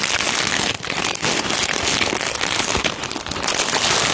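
Clear plastic wrapping of a Pokémon card triple booster pack crinkling as it is handled and torn open by hand, with a louder burst of crackling near the end.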